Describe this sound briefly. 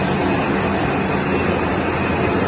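Large Kirloskar centre lathe running, its motor and headstock gearing giving a steady, unchanging mechanical hum, with a few faint clicks.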